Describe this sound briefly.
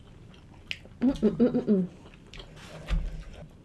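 Close-miked eating sounds of people chewing soft food, with small lip smacks and clicks throughout.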